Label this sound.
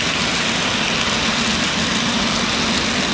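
model train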